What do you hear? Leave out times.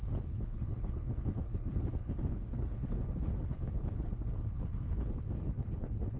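Wind buffeting the microphone over a BMW F800GT motorcycle's parallel-twin engine running on the move.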